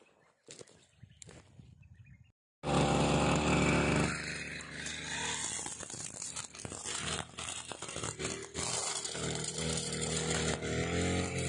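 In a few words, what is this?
brush cutter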